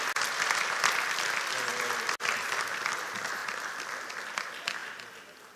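Audience applauding, the clapping dying away over the last second or so.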